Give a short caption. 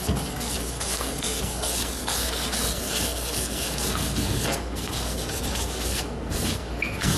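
Melamine-foam Magic Eraser rubbing along baseboards and cabinet bases under a gloved hand: a steady scrubbing.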